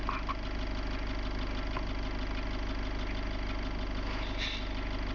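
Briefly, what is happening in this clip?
A vehicle's engine idling steadily, heard from inside the cabin.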